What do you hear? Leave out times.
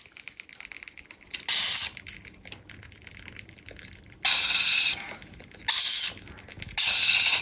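Rainbow lorikeet chicks making repeated short, high-pitched begging calls as they are spoon-fed formula.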